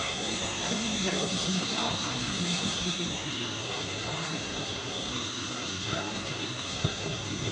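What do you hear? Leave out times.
Steady drone of small palm oil mill machinery, with several constant high whining tones over a rushing noise.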